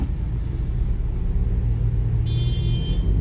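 Car engine and road rumble heard from inside the cabin while driving slowly in traffic, steady and slightly building. A brief faint high-pitched tone sounds about two and a half seconds in.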